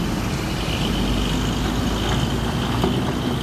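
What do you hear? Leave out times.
Matador ME210LC-1 excavator's diesel engine running under load with hydraulic noise as it digs and swings, over steady construction-site and traffic noise.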